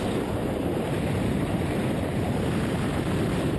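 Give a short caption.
Steady, loud rush of freefall air buffeting a skydiving camera's microphone.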